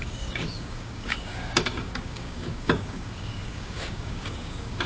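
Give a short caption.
Scattered metallic clicks and clanks of a socket and breaker bar on a car's lug nuts as they are broken loose one by one, a few strikes ringing briefly.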